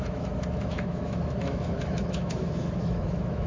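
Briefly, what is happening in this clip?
Crumpled paper crinkling in quick clicks as it is dabbed and rubbed onto a wet spray-painted panel. Under it runs a steady low mechanical hum like an idling engine.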